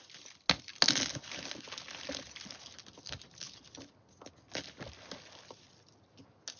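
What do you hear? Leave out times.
Hands crushing and crumbling blocks of powdery blue-dyed chalk: irregular dry crunches and crackles with softer crumbling in between.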